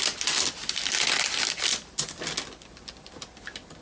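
Paper crinkling and rustling as sticker sheets are handled, in quick crackly bursts that stop about two seconds in.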